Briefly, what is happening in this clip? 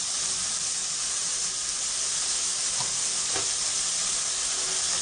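Frozen chopped onions sizzling in a hot nonstick frying pan with a little oil and cumin seeds.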